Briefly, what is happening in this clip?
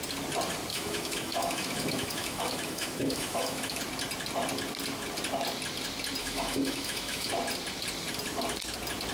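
Antique clocks ticking in overlapping rhythms, among them a small Zappler clock with a mother-of-pearl case and a short, fast pendulum, its quick light ticking over the slower ticks of the other clocks.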